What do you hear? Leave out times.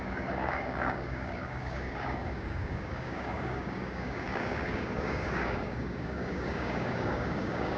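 Helicopter in flight nearby.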